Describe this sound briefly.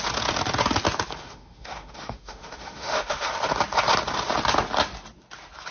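Hard freezer frost bitten and chewed close to the microphone. Two long loud crunching stretches come first.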